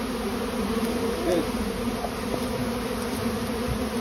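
Honeybee swarm buzzing: a steady, dense hum of many bees in flight as the swarm settles onto and into a bait hive, with the pitch of a single nearby bee wavering now and then.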